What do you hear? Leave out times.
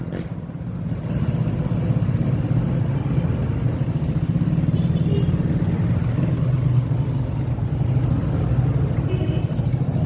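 Motorcycle engine running steadily while riding in slow traffic, with road noise.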